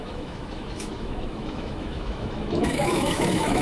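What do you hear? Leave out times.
Riding noise from a mountain bike in a narrow alley: a low rumble with a few light clicks.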